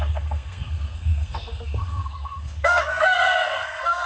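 Ayam kampung (Indonesian village) rooster crowing: one long, loud crow starting about three seconds in, after a few short calls, over a steady low rumble.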